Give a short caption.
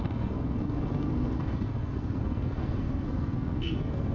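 Royal Enfield motorcycle under way, its engine and the rush of riding blending into a steady low rumble.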